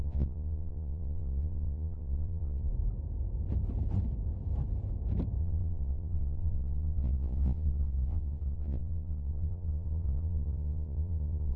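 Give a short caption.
Steady low rumble of a car driving on a snow-covered road, heard from inside the cabin.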